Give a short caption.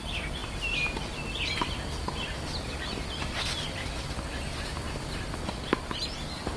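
Birds chirping outdoors.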